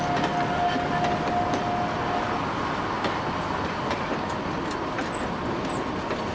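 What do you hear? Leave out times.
Road traffic noise.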